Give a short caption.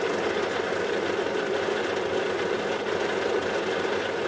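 Horizontal metal-cutting bandsaw running and cutting through a cast iron bar, with a steady, even rasp.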